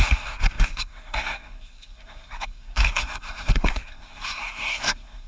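A hooked bass splashing and thrashing at the surface while being played in, in several loud irregular bursts, the biggest about half a second to half a second in and again around two and a half to three and a half seconds in.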